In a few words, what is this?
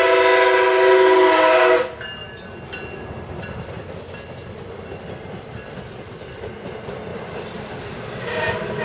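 train horn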